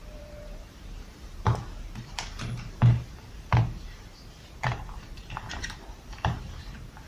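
A handful of light knocks and clicks, about six, scattered and irregular, the loudest about three seconds in: a small circuit board and a plug-in power adapter being handled and set down on a workbench.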